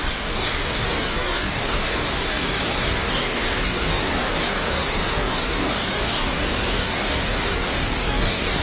東安古橋, Guanxi Township - Under the old bridge
Under the old bridge, Traffic sound, Stream sound, sound of the birds